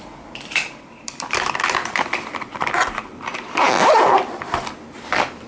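Handling noises close to the microphone: a few sharp clicks, then irregular rustling and scraping, loudest about three and a half seconds in, with a last sharp click near the end.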